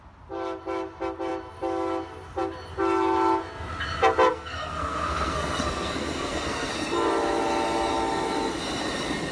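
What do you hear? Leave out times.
Amtrak passenger train's multi-chime air horn playing a horn show: a quick string of short blasts, one longer blast and two sharp final toots.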